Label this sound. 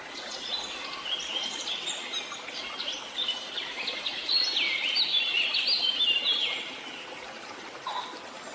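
bird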